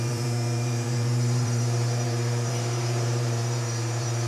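A steady low electrical hum with evenly spaced overtones, holding one pitch throughout and cutting off about a second after the end.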